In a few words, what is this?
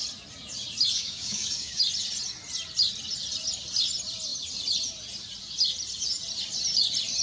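sparrow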